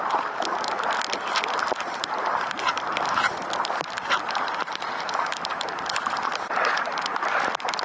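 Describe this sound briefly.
Floodwater splashing and rain falling on it: a steady hiss full of small crackling clicks.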